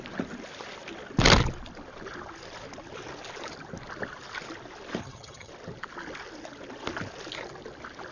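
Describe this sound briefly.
Kayak gliding on calm lake water: irregular paddle splashes and drips over the steady wash of water along the hull.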